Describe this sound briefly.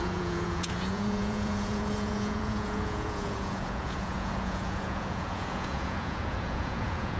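Radio-controlled Edge 540 aerobatic model plane's motor and propeller buzzing overhead, the tone wavering up and down in pitch with the throttle.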